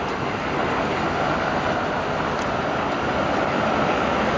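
Boeing 787's turbofan engines running as it taxis, a steady broad rumble that grows a little louder about half a second in, with a faint steady whine above it.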